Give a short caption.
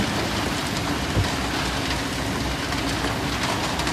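Kobelco SK200 excavator's diesel engine running steadily under hydraulic load, with sand and stones rattling and pouring as the bucket tips its load onto a sand screen.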